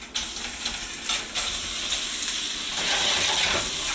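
Flour-coated meatballs sizzling as they are slid into hot oil in a stainless-steel pot, the sizzle starting about a third of a second in and growing louder from about three seconds in as more meatballs go in.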